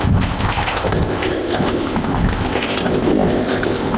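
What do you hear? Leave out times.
Kayak on a river: water splashing and rushing around the hull and paddles, with wind buffeting the microphone.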